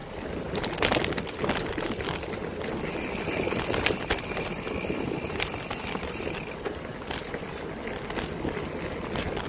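Bicycle ridden over a leaf-strewn dirt trail: a steady tyre rumble with frequent short knocks and rattles as it goes over bumps, and some wind on the microphone.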